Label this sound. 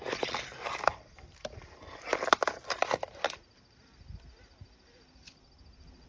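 rustling leaves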